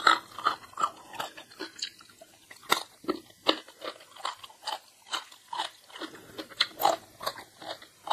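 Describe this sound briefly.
A person eating, heard as crisp crunching bites and wet chewing in an irregular run of crackles.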